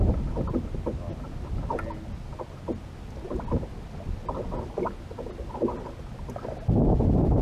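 Small waves lapping and slapping against the hull of a drifting bass boat, with scattered light knocks. About seven seconds in, a much louder low rush of wind on the microphone sets in.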